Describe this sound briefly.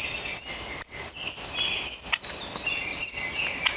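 Northern cardinal nestlings begging for food with rapid, high-pitched chirps, over lower chirping calls, with many sharp clicks throughout.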